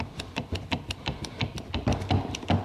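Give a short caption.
Rapid, irregular light clicks and taps from a hand hydraulic lug crimper being worked and handled after a crimp on heavy copper battery cable.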